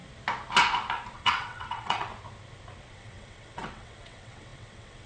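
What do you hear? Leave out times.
Sharp clacks and knocks of hard objects being handled.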